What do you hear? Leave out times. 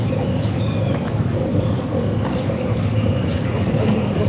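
Outdoor ambience: a steady low background hum with faint, scattered bird chirps and a couple of light clicks.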